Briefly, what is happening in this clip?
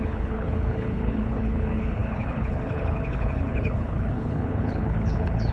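Airbus Helicopters EC135 hover-taxiing low, its engines and rotors giving a steady drone with a few held tones.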